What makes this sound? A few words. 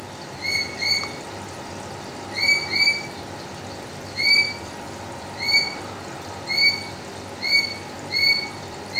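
animal chirp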